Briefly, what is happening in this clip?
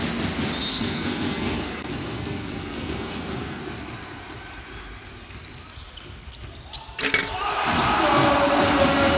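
Basketball game sound in an arena: a ball bouncing on the hardwood and clicks from play on court.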